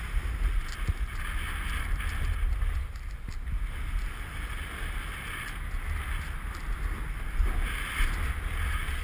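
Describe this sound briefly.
Wind rumbling on an action camera's microphone while snowboarding downhill, under the hiss and chatter of the snowboard scraping over bumpy, cut-up snow.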